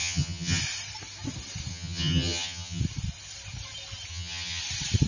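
Dry paddy straw rustling and swishing in several short bursts as it is tossed and turned with a wooden fork during threshing, over irregular low thuds.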